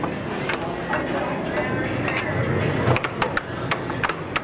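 Air hockey puck and mallets clacking in play: irregular sharp knocks, sparse at first and coming several a second from about three seconds in. A din of voices carries on underneath.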